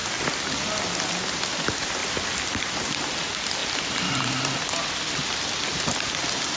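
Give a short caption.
Steady rain falling.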